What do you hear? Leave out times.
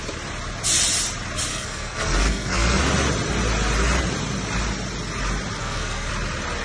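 Bulldozer's diesel engine working under load, its rumble rising and falling, with a few brief sharp noises now and then.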